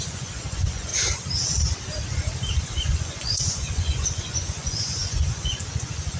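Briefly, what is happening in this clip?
Small birds chirping in short, high, repeated calls over a faint low rumble.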